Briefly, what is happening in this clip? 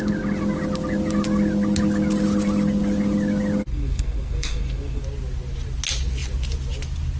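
Steady machine hum with several tones, under scattered clicks and short squeaks from gloved hands handling the plastic cell holder of a lithium-ion tool battery pack.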